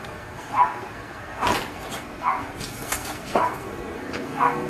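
A dog barking: about five short barks, roughly a second apart.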